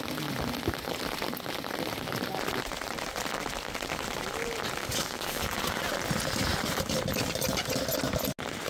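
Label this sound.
rain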